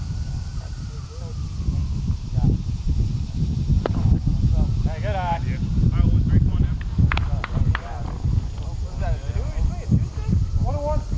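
Outdoor baseball-game ambience: a steady low rumble under distant shouting voices of players, with a few sharp knocks in the middle.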